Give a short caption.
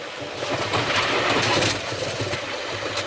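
Wild mouse roller coaster car running along its track, heard from the car: a continuous rattling rumble.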